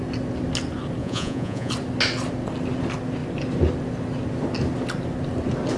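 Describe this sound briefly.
A person chewing a mouthful of crispy fried catfish and soft bun, with scattered crisp crunches and wet mouth clicks.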